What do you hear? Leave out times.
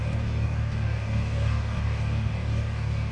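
Massey Ferguson 135 tractor engine running as the tractor is driven.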